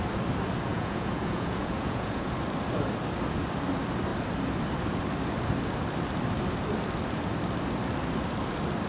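Steady room noise with no speech: an even, low rumbling hum that holds at one level throughout.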